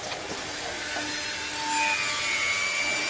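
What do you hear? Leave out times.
Bacci Double Jet CNC chair-making machine's spindles and circular saw blades cutting a wooden chair rail: a steady run of cutting noise over a constant machine whine.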